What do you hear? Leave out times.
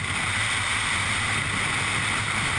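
Gravity racing cart (carrilana) rolling fast downhill on asphalt: a steady rush of wind on the microphone over the rumble of the wheels and chassis on the road.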